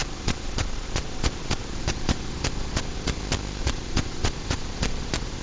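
Sewer inspection camera rig running: a steady electrical hum with even, sharp ticking about four times a second.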